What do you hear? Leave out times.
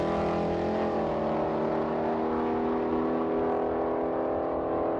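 Drag-racing cars at a dragstrip.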